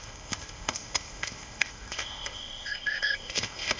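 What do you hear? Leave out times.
Metal detector beeping over a buried target that the detectorist calls a dodgy signal, guessing it could be a coin or a tent peg. The beeps are high, quick and evenly spaced and come in several short bursts.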